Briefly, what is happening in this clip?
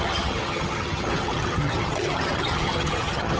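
Tank water splashing and sloshing as alligator gars and redtail catfish strike at chicken at the surface.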